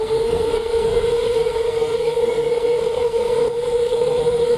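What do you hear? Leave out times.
Motor and propeller of a radio-controlled aircraft, heard from a camera on board.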